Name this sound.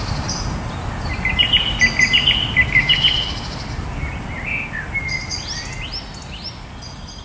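bird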